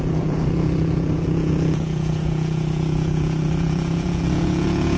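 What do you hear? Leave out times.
Engine of the vehicle carrying the camera, running steadily under way; its pitch climbs slightly.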